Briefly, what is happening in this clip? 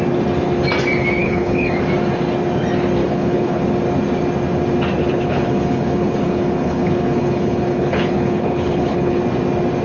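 Freight train of flat wagons hauled by an EF65 electric locomotive rolling slowly past, with a steady hum.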